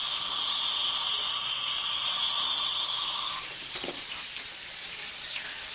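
High-speed dental handpiece grinding a tooth's biting surface, a steady high whine over an even hiss, reshaping a high spot on the back teeth to even out the bite. The whine drops away about three and a half seconds in, and the hiss cuts off suddenly near the end.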